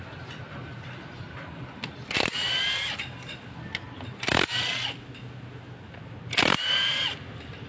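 Cordless power driver spinning out the casing bolts of a Suzuki GD110 motorcycle engine in short bursts, its motor rising in pitch as each burst starts. There are three bursts about two seconds apart and a fainter one near the end.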